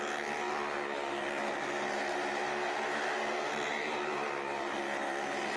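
Motorcycle engines running steadily at high revs as the bikes circle the wall of a well-of-death arena, a continuous drone with no breaks.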